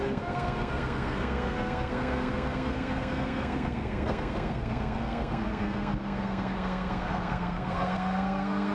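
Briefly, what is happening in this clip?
Lotus Exige race car's engine heard from inside the cockpit at racing speed.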